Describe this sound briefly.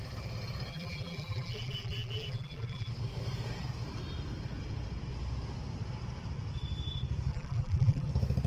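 Passing road traffic.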